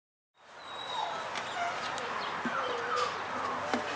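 Belgian Malinois puppy whining in short cries that rise and fall in pitch over steady outdoor background noise, the sound fading in about half a second in.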